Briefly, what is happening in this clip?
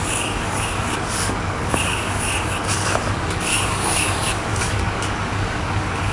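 Pencil scratching on paper in a series of short strokes as curls and lines are drawn, over a low steady hum.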